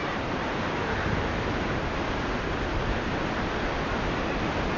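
Steady, even rushing ambient noise with no bird calls standing out.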